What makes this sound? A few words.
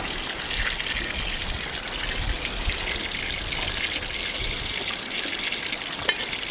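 knife chopping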